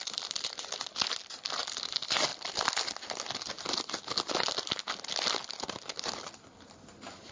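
Foil trading-card pack wrapper crinkling and tearing as it is pulled open by hand, with many sharp crackles; it dies down about six seconds in.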